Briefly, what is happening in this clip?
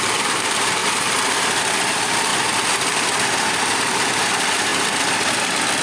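Diesel tractor engine running steadily under load while it drives a tractor-mounted reaper through standing rice (paddy), cutting the crop.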